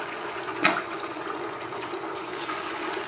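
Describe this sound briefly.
Coated chicken wing lollipops deep-frying in hot refined oil in a pan, with a steady sizzle as the pieces go in one by one. A few light knocks come through.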